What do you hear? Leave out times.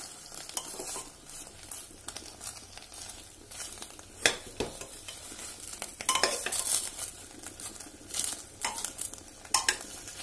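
Metal spatula scraping and knocking against the inside of an aluminium pressure cooker as banana-leaf-wrapped fish parcels are lifted and turned, with irregular clicks and scrapes. Light sizzling comes from the hot, oiled cooker base.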